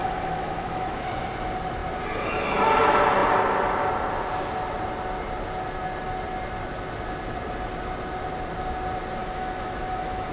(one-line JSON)
{"title": "Kaunas, Kaunas, Lithuania - Train station waiting hall atmosphere", "date": "2021-02-26 19:00:00", "description": "Large reverberant waiting hall of Kaunas city train station. Recorded with ZOOM H5.", "latitude": "54.89", "longitude": "23.93", "altitude": "37", "timezone": "Europe/Vilnius"}